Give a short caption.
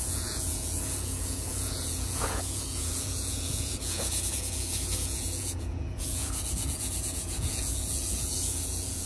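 Steady rubbing, scraping noise over a low hum.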